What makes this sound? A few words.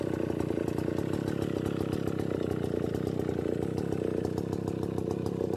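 chainsaw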